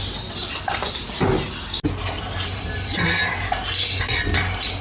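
A metal utensil clinking, knocking and scraping in a stainless steel mixing bowl as butter filling is stirred by hand. There is a series of sharp clinks, and the loudest is a single knock about one and a half seconds in.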